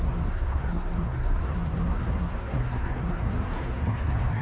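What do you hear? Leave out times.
Steady, unbroken high-pitched chorus of insects, with a constant low rumble underneath.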